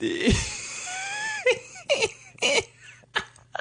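A person's voice making non-speech sounds: after a low thump, a drawn-out sound that bends in pitch, then short breathy bursts about every half second.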